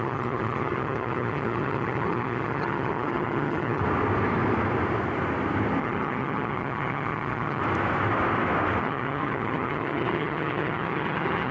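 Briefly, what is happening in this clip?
Airplane engines of a passing aircraft.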